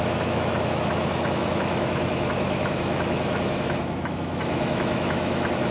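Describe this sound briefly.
Freightliner Cascadia semi truck's diesel engine idling steadily, a low even drone.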